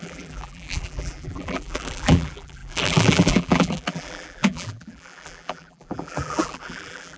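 Irregular knocks and scraping from a fish being handled on a fiberglass boat deck, with two sharp knocks standing out and a noisy rush about two and a half seconds in. Near the end comes water splashing as a hand dips into the sea.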